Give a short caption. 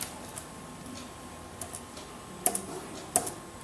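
Scattered clicks from a laptop's keys and touchpad buttons.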